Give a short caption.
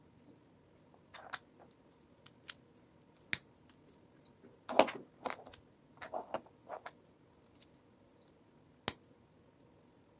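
LEGO bricks and plates being handled and pressed together, faint scattered plastic clicks and short rattles.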